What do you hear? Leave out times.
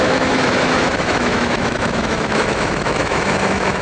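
Sport motorcycle engine at speed on a race track, heard from an onboard camera under heavy wind rush.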